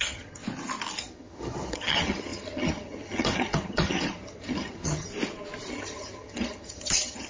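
Close-up biting and chewing of crunchy biscuits, with scattered crunches and a few sharp clicks. The loudest is a single sharp knock near the end.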